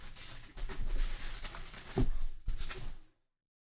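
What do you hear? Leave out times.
A cardboard shipping box being opened and handled, with bubble wrap rustling and crinkling as it is pulled out. The sounds come in irregular bursts of scraping and rustling.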